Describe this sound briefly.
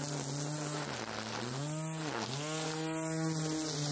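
String trimmer (weed eater) running.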